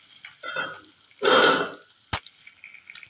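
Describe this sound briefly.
Hot oil tempering of mustard seeds, green chilli, shallots and dried red chillies hitting a curry and sizzling loudly.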